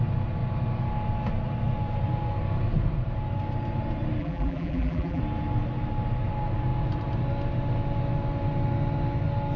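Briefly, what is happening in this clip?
John Deere 6215R tractor's six-cylinder diesel running steadily under field load.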